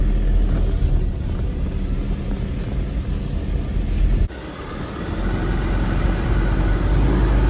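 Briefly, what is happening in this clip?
Car driving along a road.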